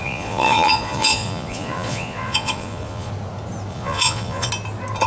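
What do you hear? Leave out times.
Metal hydrant parts clinking as they are handled: scattered sharp metallic clinks.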